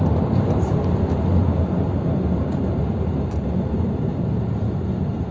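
Cabin noise inside a 2018 PAZ 320405-04 bus under way: the engine's steady low rumble mixed with road noise, easing slightly toward the end.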